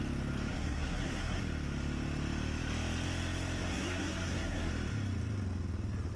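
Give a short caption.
Off-road vehicle's engine running and revving up and down, its pitch rising and falling.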